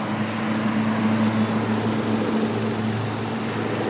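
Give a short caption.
Car engines idling and creeping through a traffic stop, the engine note shifting and swelling as vehicles move up, over a steady traffic hum.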